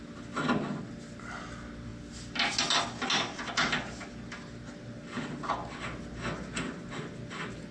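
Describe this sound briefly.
Brake pedal linkage being fitted back on by hand: scattered light clicks, rattles and rubs of the parts going together.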